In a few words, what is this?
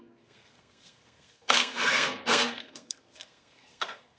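power drill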